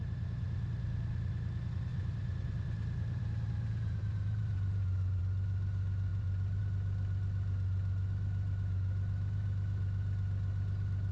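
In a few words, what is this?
motorcycle engine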